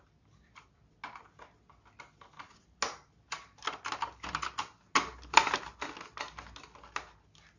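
Screwdriver working screws in a hard plastic toy car shell: irregular small clicks, taps and scrapes of metal on plastic, busiest and loudest through the middle.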